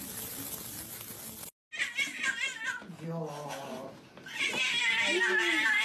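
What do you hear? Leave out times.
A cat yowling.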